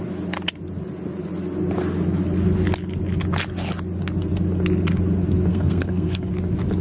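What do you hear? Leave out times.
A steady low motor hum, like an engine running, slowly getting a little louder, with a steady high hiss above it and scattered faint clicks.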